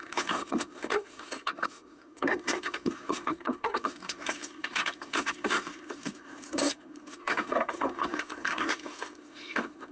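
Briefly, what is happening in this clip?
Wooden panels and boards knocked and clattering as they are moved and set down.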